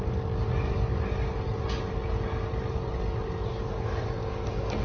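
A steady low mechanical hum and rumble with a constant tone in it. A couple of faint clicks come from the small plastic valve on the drain tubing as it is worked.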